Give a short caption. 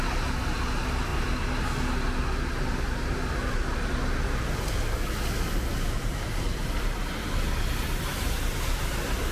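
Diesel engines of intercity coaches running and manoeuvring across a bus terminal yard, a steady low rumble with a faint engine hum rising at times.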